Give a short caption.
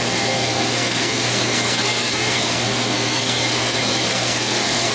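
Pet grooming hose dryer blowing air steadily through its long ribbed hose and brush nozzle while blow-drying a dog's coat: a constant rush of air with a steady low hum under it.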